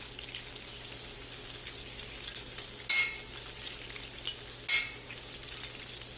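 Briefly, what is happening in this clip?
A pancake-batter corn dog on a skewer deep-frying in hot oil: a steady sizzle with scattered sharp pops and crackles.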